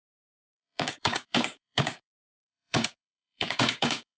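Computer keyboard keystrokes clicking in an irregular run of single keys, then a quick flurry of several keys near the end. This is the typing sound that goes with text being typed at a terminal prompt.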